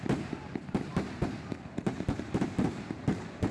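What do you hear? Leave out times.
Consumer firework cakes and aerial shells launching and bursting in a finale barrage.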